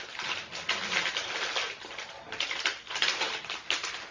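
Plastic cookie tray and its bag being handled as a cookie is taken out, a dense run of crinkling and sharp crackles.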